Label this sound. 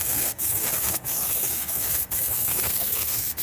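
aerosol spray can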